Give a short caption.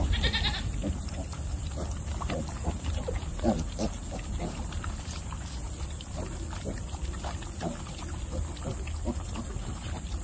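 A group of pigs and piglets eating at a trough.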